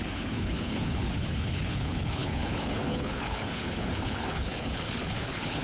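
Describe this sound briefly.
Airliner engines running loud and steady, a deep rumble with hiss on top.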